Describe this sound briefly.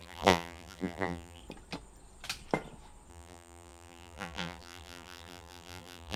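Irregular chopping strokes on wood.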